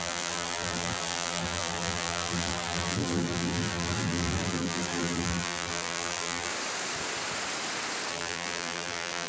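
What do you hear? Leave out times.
Steady rush of a fast-flowing mountain creek.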